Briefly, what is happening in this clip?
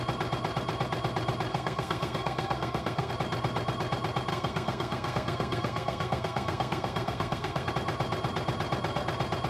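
CNY E900 portable computerized embroidery machine stitching a test design: a rapid, even needle clatter as the hoop steps under the needle.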